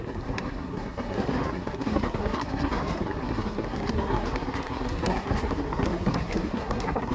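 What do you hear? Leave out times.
Riding noise from a GT Force Carbon Elite mountain bike descending a dirt trail: wind rushing over the microphone and tyres rolling on dirt and gravel, with scattered knocks and rattles from the bike over rough ground.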